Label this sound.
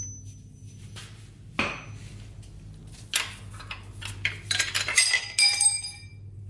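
ratchet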